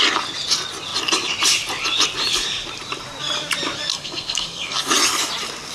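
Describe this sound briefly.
Close wet chewing and smacking from eating gelatinous pork trotters.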